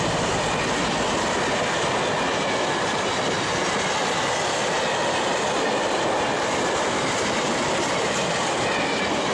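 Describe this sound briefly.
Freight train of bogie tank wagons rolling past, wheels clattering rhythmically over the rail joints.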